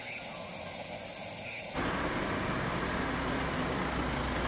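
A steady hiss that gives way sharply, about one and a half seconds in, to construction-site ambience: a low, even rumble of heavy vehicles and traffic.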